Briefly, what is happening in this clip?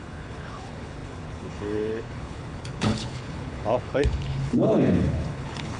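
A recurve bow being shot.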